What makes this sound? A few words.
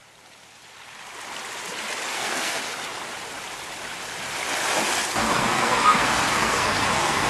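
ocean waves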